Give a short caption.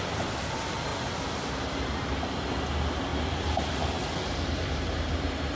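Rain and traffic on wet city streets: a steady broad hiss.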